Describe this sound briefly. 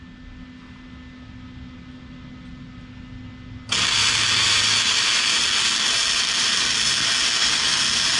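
Wire-feed welder arc crackling and hissing as pipes are tack-welded into a steel rake frame.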